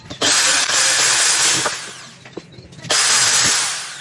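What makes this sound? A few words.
electric drill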